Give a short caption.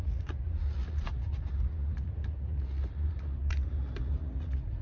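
Scattered light clicks and taps of plastic interior trim and its push clip being worked back into place by hand, over a steady low rumble.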